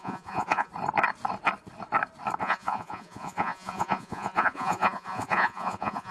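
Mustard seeds being ground on a flat stone slab (shil-nora) with a stone roller. The roller is worked back and forth in a steady rhythm of gritty, grating strokes, about two to three a second, crushing the seeds toward a paste.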